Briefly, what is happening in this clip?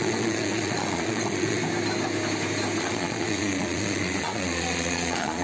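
Tata Hitachi hydraulic excavator's diesel engine running under load as the bucket digs into soil and stones, its note shifting in pitch as the boom and bucket work.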